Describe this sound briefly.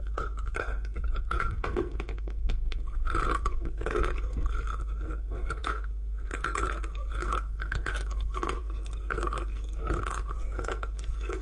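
A dry lump of blue Ural clay bitten and chewed close to the microphone: a dense run of sharp crunches and crackles.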